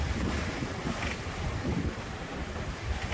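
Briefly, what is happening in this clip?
Strong wind buffeting the microphone and rough sea rushing and splashing along the hulls of an F31 trimaran sailing fast.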